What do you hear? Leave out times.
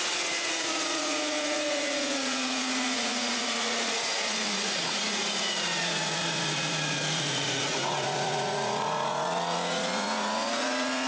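Suzuki GSX-R750 L3's inline-four engine through a Yoshimura R-11 slip-on exhaust, ridden hard.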